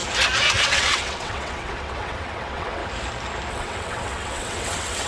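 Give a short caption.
Micro RC speedboat with two brushless motors running on the water.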